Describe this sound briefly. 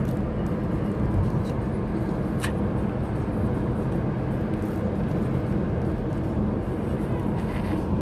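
Steady road noise inside a moving car's cabin: low engine hum and tyre rumble.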